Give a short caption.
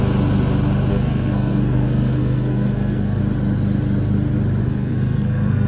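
Walk-behind lawn mower's small engine running steadily under load while cutting grass.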